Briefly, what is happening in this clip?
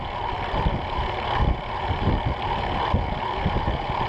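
Wind buffeting the microphone of a camera on a moving Brompton folding bike, over the bike's steady rolling hum of tyres and drivetrain on asphalt.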